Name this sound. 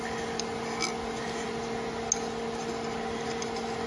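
power drill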